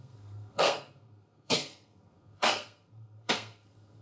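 Four sharp, evenly spaced strikes, a little under a second apart, each dying away quickly, over a faint low hum.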